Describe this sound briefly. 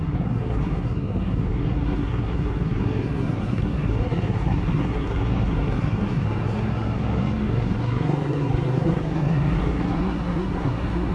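Ducati Multistrada motorcycle engine running at low revs as the bike climbs a dirt track.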